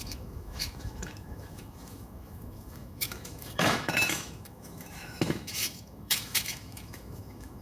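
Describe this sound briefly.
Small metal hand garden fork working the soil around a young rose plant: faint scratching, broken by several sharp strikes of metal on soil and grit.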